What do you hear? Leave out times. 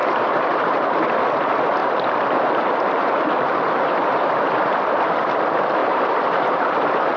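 River water rushing over rocks in fast, high, muddy rapids: a steady, unbroken rush of flowing water.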